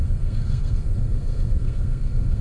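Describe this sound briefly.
Steady low rumble of a parked car's engine idling, heard inside the cabin.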